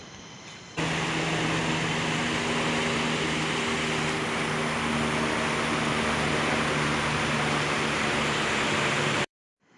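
Helicopter flying overhead: a steady engine-and-rotor noise, a loud hiss over a low steady hum. It starts abruptly about half a second in and cuts off suddenly near the end.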